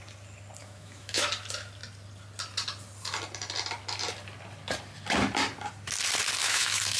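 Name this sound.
paper wrapper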